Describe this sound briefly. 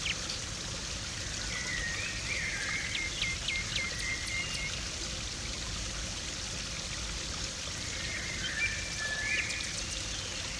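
Garden pond water splashing and trickling steadily.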